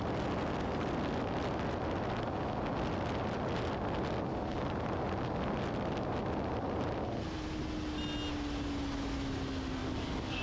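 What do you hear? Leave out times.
Single-cylinder motorcycles running flat out near top speed, about 150 km/h, with heavy wind rush on the microphone over the engine. The first part is a KTM Duke 250 and the rest a BS3 Bajaj Pulsar RS 200; the sound changes abruptly where one gives way to the other.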